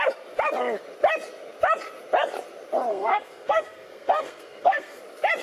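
Dogs barking in a rapid run of short barks, about two a second, a couple drawn out into a wavering yelp, as they confront a large snake.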